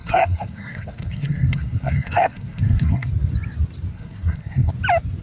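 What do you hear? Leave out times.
Francolin chicks calling.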